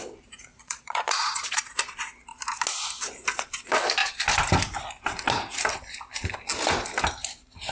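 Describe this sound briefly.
Black plastic shroud being worked off a bi-xenon headlight projector: a run of irregular plastic clicks, creaks and scrapes as the rear retaining clips let go, with several sharper cracks among them.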